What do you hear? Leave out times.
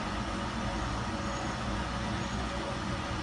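Steady low machine hum with a few faint steady whining tones over it, unchanging throughout.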